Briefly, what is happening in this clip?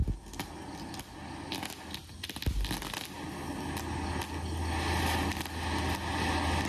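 Homemade colour lathiri, a handheld firework stick packed with homemade gunpowder, burning: a hissing jet of sparks with crackling throughout.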